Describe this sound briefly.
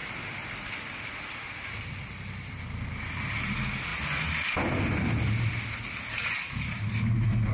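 Crushed stone sliding and pouring off the raised bed of an Isuzu Deca FXZ360 dump truck, a steady rushing hiss over the low hum of the truck's diesel engine.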